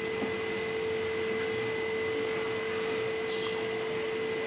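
A steady, even hum with faint background hiss, and one short high chirp falling in pitch about three seconds in.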